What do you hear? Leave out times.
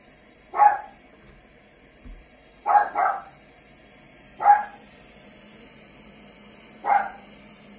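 A dog barking repeatedly.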